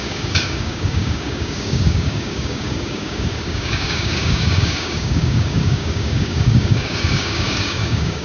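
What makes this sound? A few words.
robot motor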